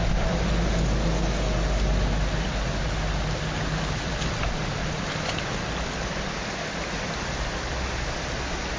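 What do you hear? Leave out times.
River water rushing steadily.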